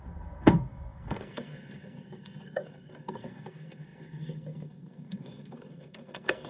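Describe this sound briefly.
Small metallic clicks and scrapes of a 2 mm hex key turning out the shipping screws that hold down a 3D printer's print bed.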